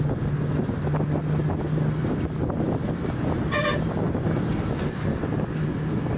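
Steady engine and road noise of a moving vehicle on a hill road, with a low, even hum. Just under four seconds in, a vehicle horn gives one short toot.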